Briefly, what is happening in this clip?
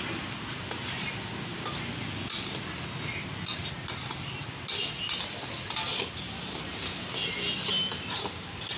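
Metal spatula scraping and clanking against a steel wok as chopped meat in sauce is stirred, in irregular knocks with a few sharper strikes, over a steady low background rush.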